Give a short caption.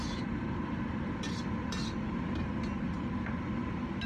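Perforated metal spatula scraping, tossing and clinking against a wok during stir-frying, with frequent irregular sharp clinks.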